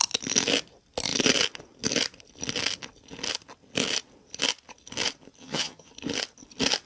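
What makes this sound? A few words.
crab chewing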